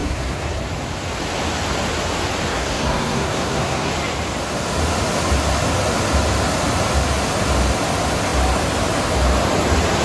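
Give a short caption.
Waterfall pouring into a rock pool.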